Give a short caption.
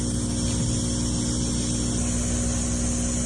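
Steady low electrical hum with several held tones from a suction-cup electrotherapy unit working on a wrist.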